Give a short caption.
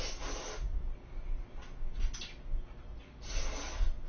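A person slurping sauced spaghetti noodles: several separate hissing slurps.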